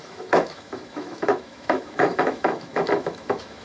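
Eating sounds: forks knocking and scraping on a glass serving dish and plates, with chewing in between. The sharpest knocks come about half a second in and near the end.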